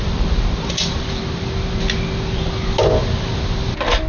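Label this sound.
welder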